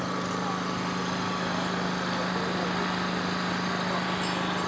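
A small engine running steadily at a constant speed with an even, unchanging drone.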